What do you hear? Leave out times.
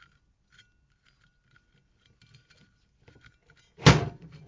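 Small clinks and knocks of a metal tail-tidy bracket and plastic tail-light parts being handled and fitted together. The sound is mostly faint scattered clicks.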